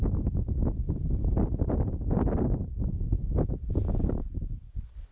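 Wind buffeting the microphone: a loud low rumble with rustling crackles that eases briefly near the end.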